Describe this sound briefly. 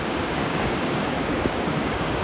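Rough sea surf breaking and washing onto a beach: a steady rush of water noise with no single wave crash standing out.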